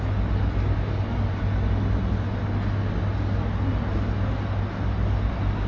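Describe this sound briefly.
Steady low rumble with an even hiss over it, unbroken and without distinct events: the background ambience of an open-air café terrace.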